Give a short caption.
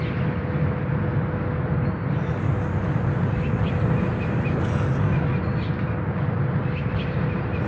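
Steady outdoor background noise: a low rumble with a constant mid-pitched hum and faint, scattered bird chirps.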